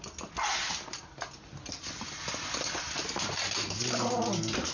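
Two toy poodles playing with stuffed toys: quick clicks and scuffling, a brief noisy rush about half a second in, and a short low growl near the end.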